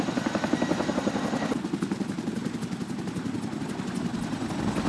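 CH-47 Chinook tandem-rotor helicopters running, their rotor blades making a fast, steady beat. About two seconds in, the sound turns duller as the higher hiss drops away suddenly.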